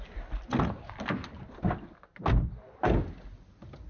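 Car doors being shut: a few lighter knocks and clicks, then two heavy slams about half a second apart past the middle.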